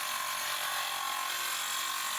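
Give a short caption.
Corded circular saw cutting OSB roof sheathing, its whine dipping and rising as the blade loads.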